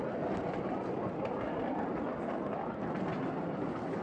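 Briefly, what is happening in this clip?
Miniature railway train rolling along its track, heard from aboard: a steady rumble of wheels on rail with scattered sharp clicks and clacks.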